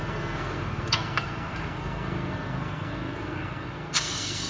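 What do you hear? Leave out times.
Steady low machine hum with a few sharp clicks and knocks from a motorcycle tyre and wheel being handled.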